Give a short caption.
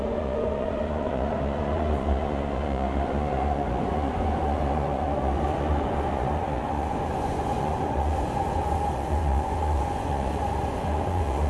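Kawasaki C151 metro train heard from inside the car as it pulls away.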